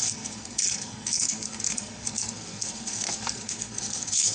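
Scattered soft rustles and small clicks of hands handling a plastic doll and toy horse, with a sharper scrape near the end.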